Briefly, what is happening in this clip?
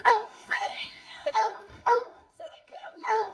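A dog vocalizing in a string of short whines and yips that bend up and down in pitch, with a person laughing.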